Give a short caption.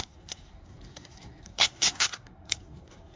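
Seat belt webbing being pulled out of an opened retractor by hand in short tugs, unwinding the belt fully off its spool.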